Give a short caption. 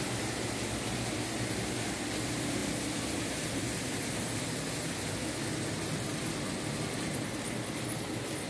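Märklin H0 model BR 74 steam locomotive running with its train on the track: a steady whir from the electric motor and the rolling noise of wheels on the rails.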